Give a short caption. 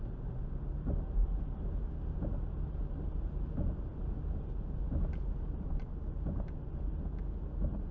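Land Rover heard from the cabin while driving through shallow floodwater: a steady low rumble of engine and tyres, with water sloshing and splashing under the wheels.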